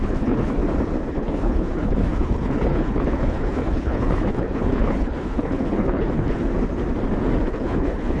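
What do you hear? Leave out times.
A KTM Duke 390 motorcycle riding at road speed: heavy wind buffeting on the microphone over the engine and road noise, a steady loud rumble.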